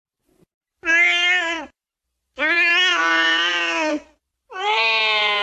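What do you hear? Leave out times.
Cats meowing.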